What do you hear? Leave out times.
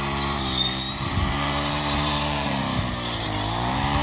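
Gas string trimmer engine running at high revs, its pitch dipping and recovering again and again as it loads up cutting through tall, thick weeds.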